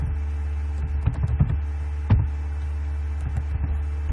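Computer keyboard keys tapped in short irregular runs, with one sharper key click a little past halfway, over a steady low electrical hum.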